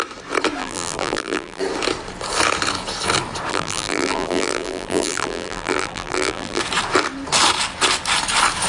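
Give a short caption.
Crushed ice being crunched between the teeth close to the microphone, a rapid irregular run of crisp cracks, along with a metal spoon scraping up ice from a plastic tub.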